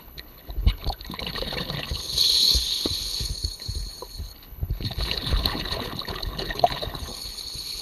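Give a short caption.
A scuba diver breathing through a regulator underwater.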